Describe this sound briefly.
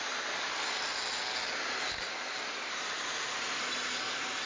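Angle grinder with a hoof-trimming disc cutting and shaving a cow's hoof horn: a steady, loud, high-pitched grinding rasp, briefly broken off a couple of times as the disc is lifted and set back.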